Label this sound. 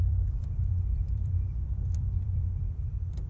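vehicle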